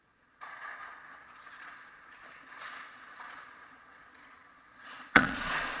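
Skates scraping on the ice rink surface. About five seconds in there is one loud sharp crack with a short ring after it: a hockey puck shot striking the goal or the goalie's pads.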